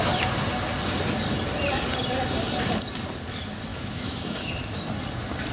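A cast net being handled on wet, muddy ground: soft rustling of the mesh with scattered light clicks.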